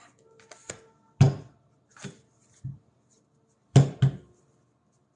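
Tarot cards being shuffled by hand, rustling, with several sharp knocks of the cards against the table; the two loudest come about one and a half seconds in and four seconds in.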